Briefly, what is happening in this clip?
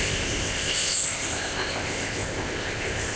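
Freight train of covered hopper wagons rolling past close by, the wheels clattering over the rail joints with high-pitched wheel squeal.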